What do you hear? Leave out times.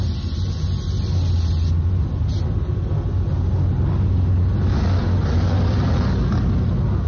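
Pickup truck engines and exhausts running as the trucks roll slowly past.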